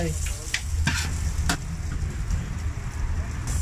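Metal spatula scraping and tapping on a flat steel taco griddle, with a few sharp strokes, over meat sizzling on the hot griddle and a steady low rumble.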